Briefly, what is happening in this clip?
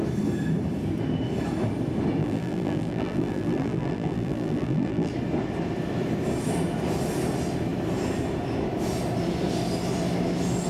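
Stockholm Metro C15 subway car heard from inside while running, a steady rumble of wheels on rail with brief high wheel squeals now and then.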